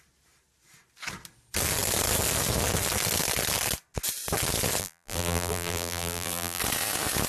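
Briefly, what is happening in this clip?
Stun gun wired into an athletic glove discharging through its fingertip spike electrodes onto a metal mesh panel.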